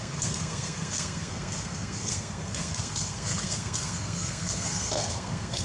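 Steady low rumble with short, dry rustles every half second or so, the kind a macaque makes rummaging through dry leaf litter. A brief falling call comes about four and a half seconds in.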